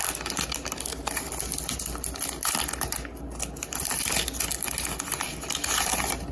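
A Pokémon card booster pack's foil wrapper being torn open and crinkled by hand, in irregular crackling bursts that thin out near the end.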